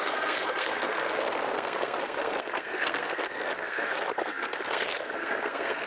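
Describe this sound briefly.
A motor vehicle riding along a paved road: steady engine and road noise with a faint whine that wavers slightly in pitch.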